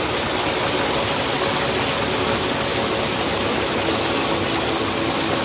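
Stream water rushing and splashing steadily over a shallow, rocky cascade.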